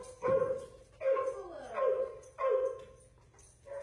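A dog barking over and over, about one bark every three-quarters of a second, with a quieter bark about three and a half seconds in.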